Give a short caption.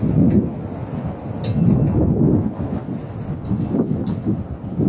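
Strong wind buffeting the microphone: a low, gusty rumble that swells and eases several times.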